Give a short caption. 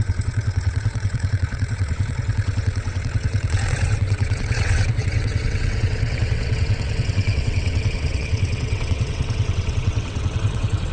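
John Deere tractor engine running steadily.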